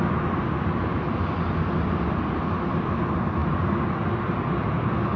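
Car wash machinery running steadily: a continuous rumble and hiss with a faint steady hum.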